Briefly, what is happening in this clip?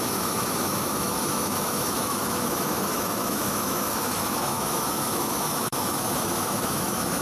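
Hose-fed handheld gas torch burning with a steady, even rushing noise as its flame melts the wax pour cup out of a ceramic shell mold.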